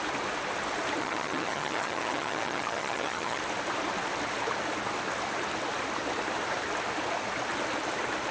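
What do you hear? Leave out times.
Flowing stream water, a steady rush.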